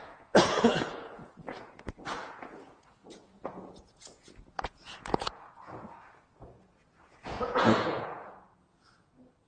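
A cough about half a second in, then scissors snipping through paper-backed EPDM flashing, with sharp clicks of the blades and the release paper being handled. There is another loud rustling burst near the end.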